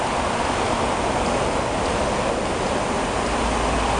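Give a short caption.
Zayer KF3000 CNC bed mill running under power.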